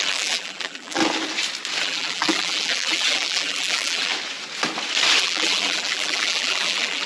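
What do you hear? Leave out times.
Dry, dead corn stalks and leaves rustling and crackling as they are handled by hand, with occasional sharp snaps.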